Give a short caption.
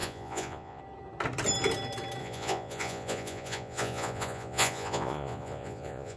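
A 1968 Williams Lady Luck electromechanical pinball machine in play: rapid clicking and clacking of its relays, score reels and playfield switches as the ball scores, with chime tones ringing out among the clicks.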